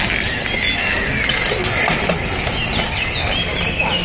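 Woodland birds chirping and singing over faint outdoor background noise, with a few sharp clicks about one and a half to two seconds in.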